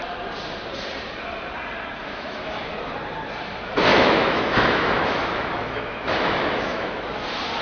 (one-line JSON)
{"title": "Hohestr., Passage", "date": "2008-12-31 23:45:00", "description": "31.12.2008 23:45 Silvester", "latitude": "50.94", "longitude": "6.96", "altitude": "67", "timezone": "Europe/Berlin"}